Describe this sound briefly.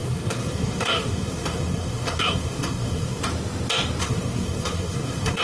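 Wood-burning stove with a fire going.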